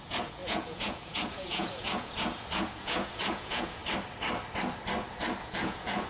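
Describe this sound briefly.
Steam locomotive working toward the listener.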